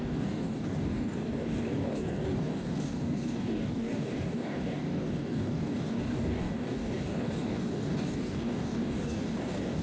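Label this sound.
train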